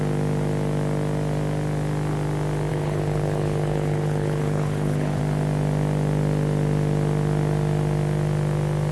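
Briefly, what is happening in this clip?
Steady electrical hum: a low buzzing drone with a stack of overtones that holds one pitch and one level without change.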